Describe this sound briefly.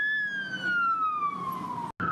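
Fire truck siren switching back and forth between a fast warbling yelp and a slow wail that rises and falls.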